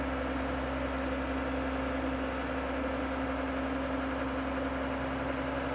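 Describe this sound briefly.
A heavy excavator's diesel engine runs steadily.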